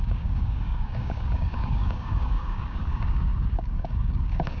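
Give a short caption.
Wind buffeting the microphone of a handlebar camera on a moving road bike, with road noise underneath and a few sharp clicks.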